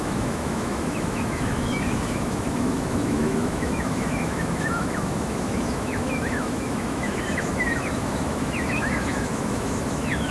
City Atmo B
City atmo recorded with TASCAM DR40 and processed in Adobe Audition CC.
a, ambiance, ambience, ambient, background, city, field-recording, people, soundscape, town, traffic